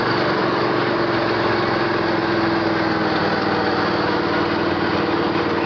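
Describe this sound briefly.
Riding lawn mower engine running loud and steady as the mower drives along, with other mower engines close by.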